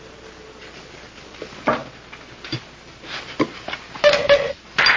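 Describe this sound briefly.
Cutlery and china clinking at a breakfast table: a fork tapping and scraping on plates and mugs.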